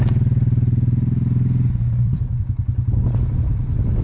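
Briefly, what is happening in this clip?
Polaris Sportsman ATV engine revving up and down repeatedly while plowing snow.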